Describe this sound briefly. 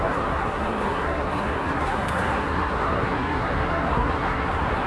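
Class 66 diesel locomotive's two-stroke V12 engine running steadily as it hauls a freight train toward the listener, a low rumble under a broad noise.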